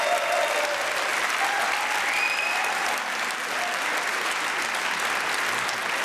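Audience applauding, with a few voices over it and a single low thump near the end.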